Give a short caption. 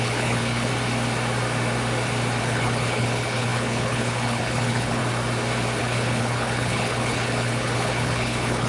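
RB800 commercial tray and utensil washer running a wash cycle with its door shut: a steady, unchanging motor hum under an even rush of water spraying from the rotating wash arms.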